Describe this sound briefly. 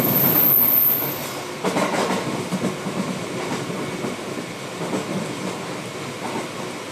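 Running noise of an Aichi Loop Railway two-car electric train, heard from inside the car as it travels along the line: a continuous rumble of wheels on rails.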